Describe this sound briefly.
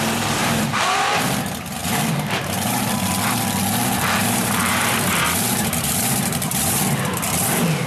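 Monster truck engine running loud and revving hard, its pitch rising and falling with the throttle.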